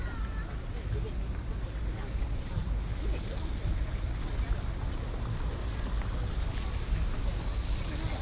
臺灣大學, Taipei City - Walking in the university
Walking in the university, Holiday Many tourists, Very hot weather
Da’an District, Taipei City, Taiwan